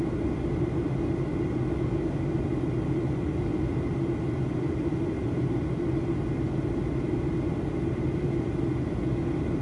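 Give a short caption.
Boeing 737-800 in flight heard from inside the cabin at a seat beside the wing: the steady drone of its CFM56-7B turbofan engines and the airflow, a deep even hum with a faint high steady whine above it.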